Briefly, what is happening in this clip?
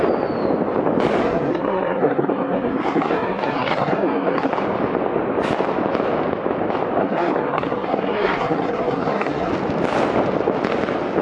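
City-wide New Year's Eve fireworks heard from afar: a dense, unbroken crackle of many firecrackers and bangs going off all at once, with short high whistles now and then.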